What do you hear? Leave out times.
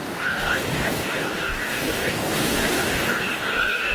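Surf washing on the beach in the wind.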